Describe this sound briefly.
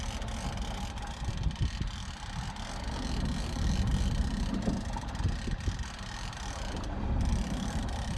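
Wind buffeting the microphone over water washing around a small fishing boat, an uneven low rumble with gusty swells.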